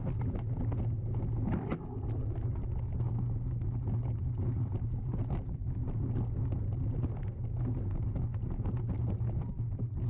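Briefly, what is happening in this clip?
Mountain bike descending a rocky singletrack, heard from a handlebar camera: steady wind rumble on the microphone under constant rattling and knocking of the tyres and frame over rock.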